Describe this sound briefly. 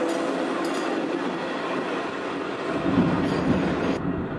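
Hiroshima streetcar running on street track.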